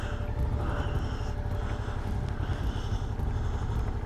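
Suzuki V-Strom 650 motorcycle under way, its V-twin engine running at a steady pace as a continuous low rumble.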